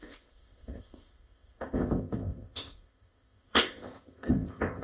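Handling sounds at a wooden bookcase: a few scattered knocks and rustles as a glass-fronted cabinet door is shut and a hardcover book is handled.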